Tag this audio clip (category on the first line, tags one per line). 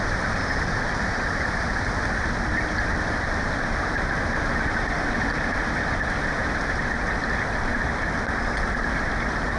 Soundscapes > Nature
weather-data
modified-soundscape
soundscape
natural-soundscape
field-recording
nature
sound-installation
phenological-recording
raspberry-pi
alice-holt-forest
Dendrophone
artistic-intervention